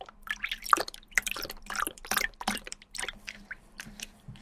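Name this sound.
brush in water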